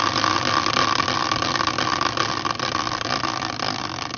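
A caster wheel, used as a prize wheel, spinning freely in its metal fork after a hand spin: a steady whir that slowly fades as it spins down.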